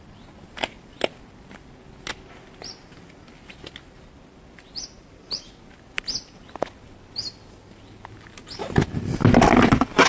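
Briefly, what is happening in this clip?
A motorcycle seat being fitted back on and pressed into place.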